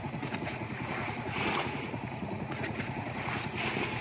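A small engine running steadily with an even low chug, and a couple of brief sharper sounds, about two seconds in and near the end.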